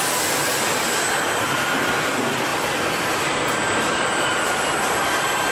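Steady machine noise of a car-body assembly line where industrial robots are working: a constant hiss and rumble with faint steady high-pitched tones over it.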